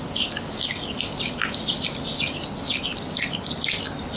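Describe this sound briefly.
Silicone spatula stirring peanut butter, sugar and vegetable oil together in a glass bowl.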